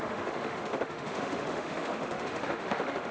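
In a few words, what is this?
paintball marker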